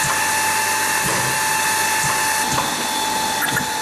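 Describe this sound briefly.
VMI Trilab vacuum mixer homogenizer running with a steady high whine.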